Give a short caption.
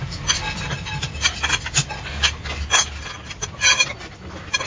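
Scattered short clicks and knocks of a wrench being worked on a car's front-wheel lug bolts to slacken them.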